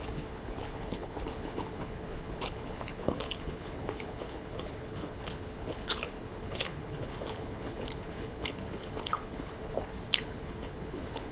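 Close-miked mouth sounds of a person chewing a chili cheese dog: soft, wet smacks and sharp little clicks at irregular intervals, over a faint steady hum.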